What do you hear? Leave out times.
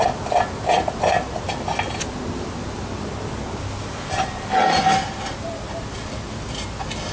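A screwdriver twisting out a small screw from the steel base plate of a vintage sandwich toaster.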